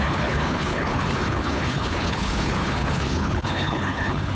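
Steady road traffic noise on a city street, vehicles running past, with a single click about three and a half seconds in.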